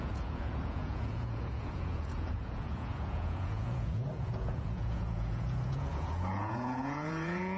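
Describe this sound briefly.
A Ferrari 812 Superfast's V12 rumbling at low revs.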